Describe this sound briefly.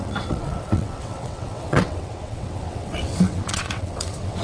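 A 2008 Nissan Versa's plastic air filter box knocking and rattling as it is worked loose from its rubber mounting grommets and lifted out. Irregular sharp knocks.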